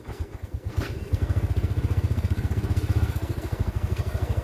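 An engine running with a fast, even pulse, growing louder about a second in and then holding steady.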